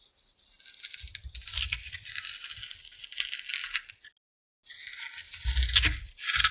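A scoop scraping seeds and stringy pulp out of the cavity of a halved butternut squash, faint, in two stretches of scratchy scraping with a short pause near the middle.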